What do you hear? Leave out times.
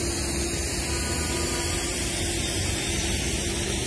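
Shunting diesel locomotive on the move on a nearby track: a steady engine drone with a broad, even hiss.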